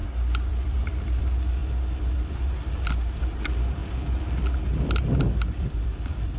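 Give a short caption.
Riding a bicycle: wind buffeting the microphone makes a steady low rumble, and the bike gives off irregular rattling clicks.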